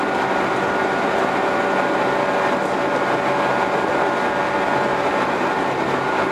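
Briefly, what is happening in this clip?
JR 115 series electric train running at a steady speed: a steady whine from the traction motors and gears over continuous wheel-on-rail running noise.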